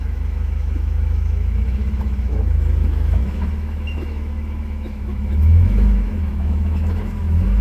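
Off-road pickup truck's engine rumbling under load as the truck crawls up a rocky ledge, the engine note swelling twice in the second half.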